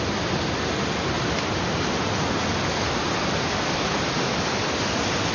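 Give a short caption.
Ocean surf washing onto a sandy beach: a steady rushing noise.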